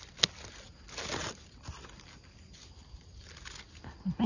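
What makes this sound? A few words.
pruning shears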